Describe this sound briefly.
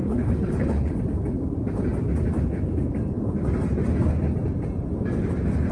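Freight cars of a long Norfolk Southern freight train rolling steadily past close by: a continuous rumble of steel wheels on rail.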